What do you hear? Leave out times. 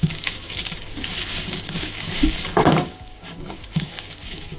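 Dried hydrangea flower heads rustling and crinkling as they are pressed and wound onto a straw wreath ring by hand. Several sharp knocks come in between.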